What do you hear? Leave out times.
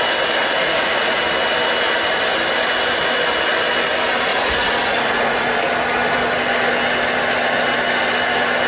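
Handheld hair dryer blowing steadily.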